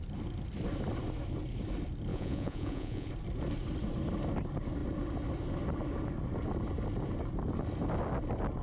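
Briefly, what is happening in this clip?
Wind rushing over the microphone of a camera on a moving bicycle, mixed with road noise from the tyres on wet pavement, with a few small knocks from bumps.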